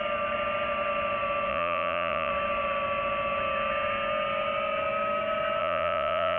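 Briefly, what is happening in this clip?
DJI FPV drone's motors and propellers whining at a steady pitch in flight.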